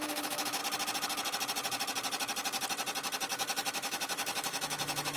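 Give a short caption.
Baby Lock Enterprise ten-needle embroidery machine satin-stitching letters, its needle bar going in a rapid, even rhythm.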